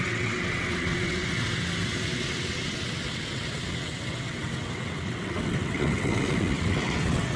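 Road traffic driving through standing water on a wet road: a steady rush of tyre spray and engine noise, with a small truck ploughing through the flooded surface in the second half.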